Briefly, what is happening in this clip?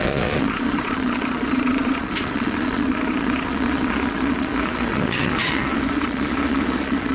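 John Deere combine engine running as the machine pulls out of a shed.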